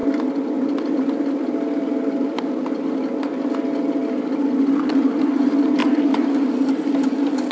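7½-inch gauge ride-on backyard railroad locomotive running along the track: a steady drone with scattered sharp clicks, rising a little in level about four and a half seconds in.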